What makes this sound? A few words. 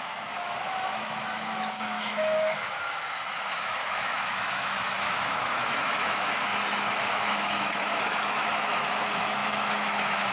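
tractor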